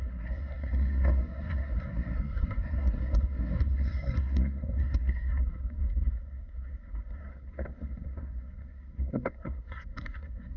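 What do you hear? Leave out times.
Wind buffeting the microphone of a handlebar-mounted camera on a moving road bike: a steady low rumble with tyre-on-road noise. Scattered sharp clicks and knocks come from bumps in the road.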